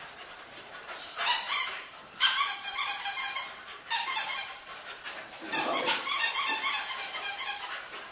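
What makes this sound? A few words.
dog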